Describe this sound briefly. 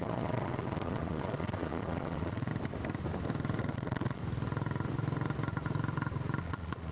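Several motorcycles and scooters riding together, their small engines running steadily.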